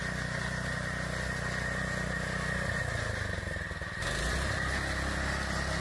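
Small single-cylinder engine on a lawn-tractor go-kart, a DuroMax 212cc, running steadily under load as the kart drives along. It gets louder about four seconds in.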